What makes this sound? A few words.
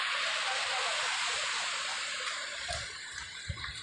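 stream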